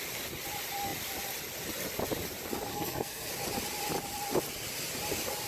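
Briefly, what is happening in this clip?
Hurricane wind gusting and buffeting the microphone with driving rain, an uneven rushing roar.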